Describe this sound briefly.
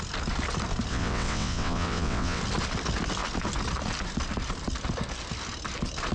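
Mountain bike ridden down a rough, rocky technical trail: a steady low rush of rolling tyres and air, with many sharp rattles and knocks from the bike over rocks and roots.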